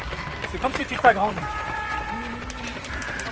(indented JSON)
{
  "title": "Bd Jean Charcot, Tresserve, France - Arrivée course",
  "date": "2022-09-04 10:00:00",
  "description": "Près du lac à 500m de l'arrivée de la course à pied des 10km du lac organisée par l'ASA Aix-les-bains les belles foulées des premiers concurrents, certains sont plus ou moins épuisés par la distance, polyrythmie des groupes, les clapotis de l'eau se mêlent aux applaudissements du public.",
  "latitude": "45.69",
  "longitude": "5.90",
  "altitude": "503",
  "timezone": "Europe/Monaco"
}